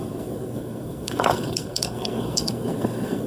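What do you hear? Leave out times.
Handling noise.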